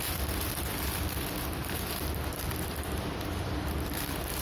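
Clear plastic packaging bag crinkling and rustling as it is handled, in irregular crackles, over a steady low hum.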